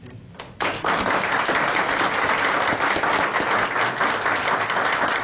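Audience applauding, a dense patter of many people's hand claps that starts suddenly about a second in, after a short lull.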